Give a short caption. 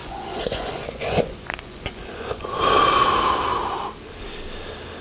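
A man breathing through his nose while chewing a mouthful of raw steak.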